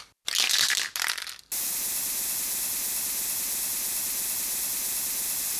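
A few short crackling bursts for about a second, then a steady high-pitched hiss like static until near the end.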